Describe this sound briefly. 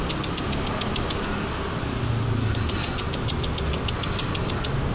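Outdoor background.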